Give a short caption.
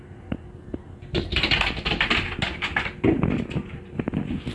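Cats yowling.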